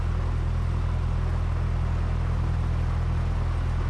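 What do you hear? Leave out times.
Steady drone of a single-engine light aircraft's piston engine and propeller, heard inside the cabin. It holds an even pitch and level throughout.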